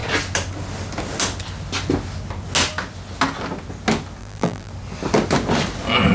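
Irregular clicks and knocks of a Honda PCX 125 scooter's hinged seat and plastic body being handled as the seat is lifted, with a cluster of louder knocks near the end. A steady low hum runs underneath.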